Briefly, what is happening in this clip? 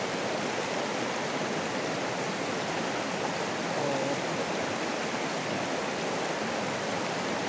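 Shallow, rocky river rushing over stones: a steady water noise.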